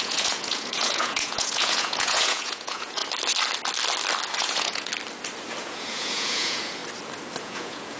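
Foil wrapper of a Bowman Jumbo baseball card pack crinkling and crackling as it is handled and torn open, for about five seconds. This is followed by a brief soft swish.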